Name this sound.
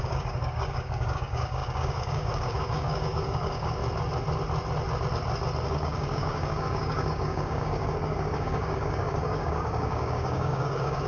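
truck engine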